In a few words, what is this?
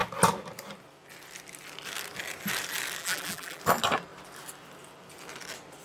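plastic packaging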